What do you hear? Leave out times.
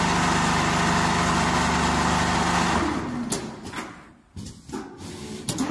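Four-head CNC pattern sewing machine stitching quilted jacket panels, its heads running steadily at speed.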